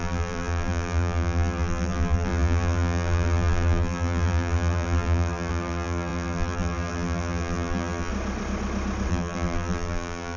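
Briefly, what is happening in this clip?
A van's engine running at a steady low idle.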